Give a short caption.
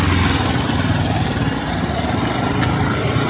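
City street traffic: motor vehicles running past.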